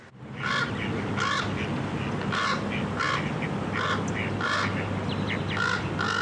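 Common raven calling a rapid series of about a dozen short, harsh caws, roughly two a second, starting about half a second in.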